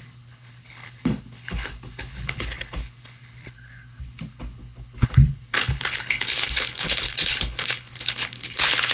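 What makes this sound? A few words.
card pack wrapper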